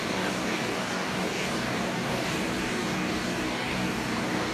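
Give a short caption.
AEO-10A screw air compressor running under test: a steady mechanical hum under an even rush of air that holds unchanged throughout.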